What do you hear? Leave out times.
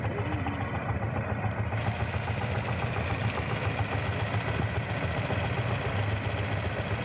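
Tractor engine running steadily, driving a tractor-mounted hydraulic backhoe as it digs and loads soil.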